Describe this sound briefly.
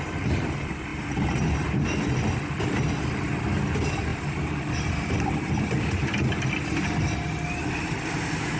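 Mack LR garbage truck's diesel engine running while its Heil Freedom automated side-loader arm handles a curbside cart.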